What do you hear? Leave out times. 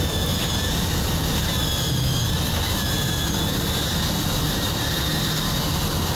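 1/14-scale RC hydraulic excavator running, its electric hydraulic pump and track drive giving a steady mechanical whine with wavering high tones as it turns and drives on its tracks.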